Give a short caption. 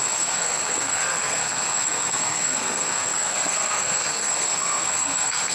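Insects drone steadily in one unbroken high-pitched tone.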